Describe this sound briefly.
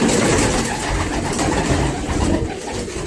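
Domestic pigeons cooing in a loft.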